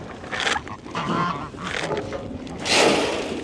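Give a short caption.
Farm poultry calling, with domestic turkeys gobbling.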